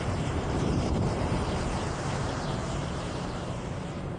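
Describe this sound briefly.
Black Cat 'Den of Snakes' firework fountain: the fuse sputters.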